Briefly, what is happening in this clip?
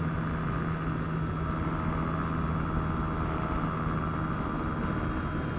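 Electric motor and propeller of a Crash 3D indoor RC aerobatic plane, picked up by a keychain camera on the plane: a steady motor drone with a higher whine that shifts a little in pitch with the throttle.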